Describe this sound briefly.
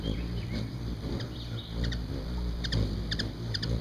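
Hummingbirds at a feeder.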